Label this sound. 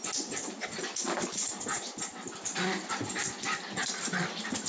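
dog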